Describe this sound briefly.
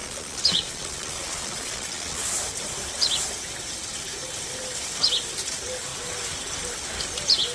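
Water trickling and swishing as a long-handled brush scrubs the floor of an inflatable Lay-Z-Spa hot tub.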